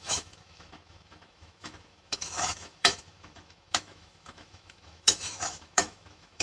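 Metal spatula scraping and clinking against a kadhai while stirring a thick onion-tomato masala as it cooks, in irregular strokes with a longer scrape about two and a half seconds in.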